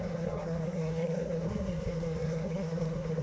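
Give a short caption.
Motor and propeller of an RC model plane, recorded from its onboard camera, running steadily at flight throttle with a held drone-like pitch over wind noise.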